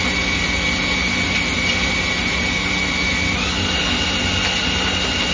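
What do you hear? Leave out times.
2008 Tsugami SS20 Swiss-type CNC lathe running under power: a steady machine hum and hiss.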